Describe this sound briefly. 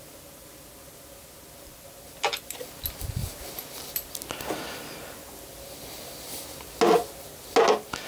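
Hands fitting a plastic engine cover over a Ford Sigma engine and handling the oil filler cap: scattered clicks, taps and light knocks of plastic, with short pauses between.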